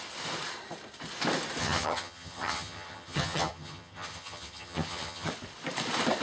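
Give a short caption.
Rustling and scraping of stacked filled sacks as a cat clambers over them, in irregular spells.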